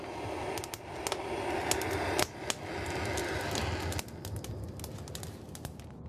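Kindling fire in a wood stove crackling, with many sharp pops and snaps over a rushing hiss of flame. The hiss drops away about four seconds in, while the crackling goes on more softly.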